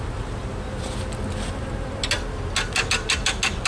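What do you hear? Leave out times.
Honeybees buzzing around the hives.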